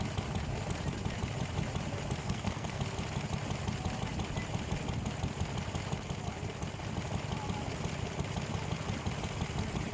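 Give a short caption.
Lister D type single-cylinder stationary engine running steadily with an even, rapid beat, belt-driving a small water pump.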